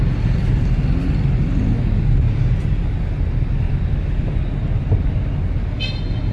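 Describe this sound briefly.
Street traffic.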